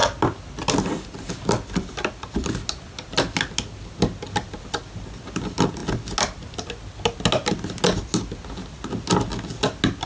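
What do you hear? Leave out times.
Irregular light clicks and taps of a plastic looming hook against the pegs of a plastic Rainbow Loom as rubber bands are lifted and looped over.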